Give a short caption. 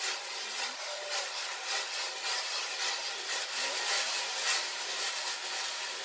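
Dry maize kernels being stirred and scraped in a long-handled pan over a wood fire as they roast.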